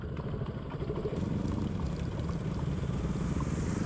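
Motorcycle engine running while riding, getting louder about one and a half seconds in.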